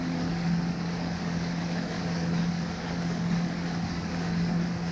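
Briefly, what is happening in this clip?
Motorboat engine running at a steady pitch while the boat is under way, with water rushing along the hull and wind buffeting the microphone.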